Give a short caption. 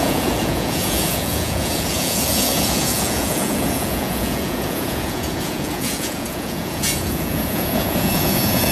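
Freight cars rolling past on a curve: a steady rumble and rattle of steel wheels on the rails.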